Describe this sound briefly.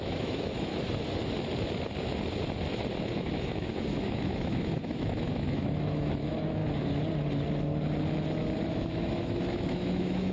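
Toyota Corolla 1.6 rally car's four-cylinder engine driven hard, largely buried under a loud, steady rush of wind and road noise over an outside-mounted microphone.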